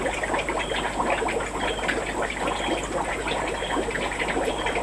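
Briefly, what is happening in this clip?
Steady trickling, bubbling water.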